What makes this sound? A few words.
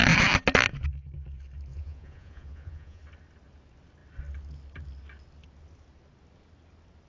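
water splash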